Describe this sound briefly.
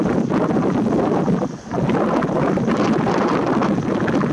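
Strong wind blowing across the camera's microphone: a loud, continuous rumbling rush with a few short lulls.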